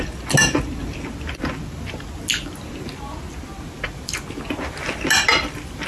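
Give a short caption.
Someone eating with a metal spoon from a ceramic bowl: faint scattered spoon clinks and scrapes against the bowl, mixed with chewing.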